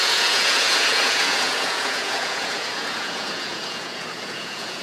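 Bachmann Big Haulers toy train running along its track on the shelf: a steady whirring rattle of motor and wheels. It is loudest in the first couple of seconds, then fades as the train moves away.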